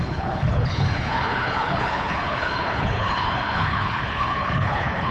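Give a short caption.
Basketball game in a large indoor gym: a ball bouncing on the hardwood court, with players' and spectators' voices echoing through the hall.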